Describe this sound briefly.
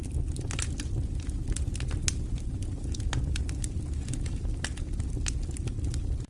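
Wooden spoon stirring and scraping dry maize flour being toasted in an aluminium pan, with scattered crackles and clicks over a steady low rumble.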